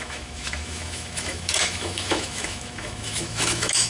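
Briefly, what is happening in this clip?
Light metallic clicks and clinks at irregular intervals as a bolt is fitted by hand through the rear brake bar of a Honda CT70.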